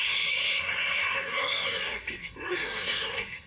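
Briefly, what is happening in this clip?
Tabby cat yowling.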